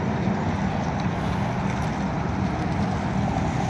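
Steady, faint low rumble of distant road traffic, with no single vehicle standing out.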